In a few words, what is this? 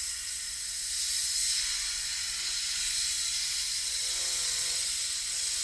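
air gun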